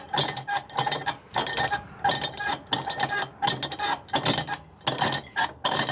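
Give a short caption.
Flatbed trailer strap winch ratcheting as a cargo strap is wound back up: a rapid run of metallic clicks in uneven bursts.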